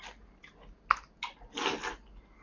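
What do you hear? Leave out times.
Chewing and mouth smacking of people eating nasi Padang, rice and chicken, as fast as they can, with scattered wet clicks and bites.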